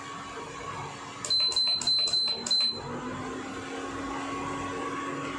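Wooden spatula working spinach puree in a nonstick pan over a steady hum. About a second in comes a quick run of about six sharp knocks with a faint ringing tone.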